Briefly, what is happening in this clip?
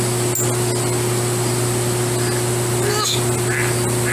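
Steady low hum.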